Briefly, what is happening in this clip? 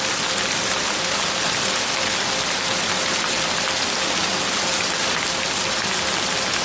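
Steady rain falling, a dense patter of drops, with a faint steady tone running underneath.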